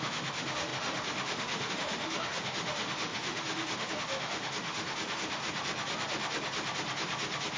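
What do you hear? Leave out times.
Vertical log frame sawmill (gang saw) sawing through a log: the reciprocating saw frame runs with a rapid, even rhythm of strokes over a steady machine clatter.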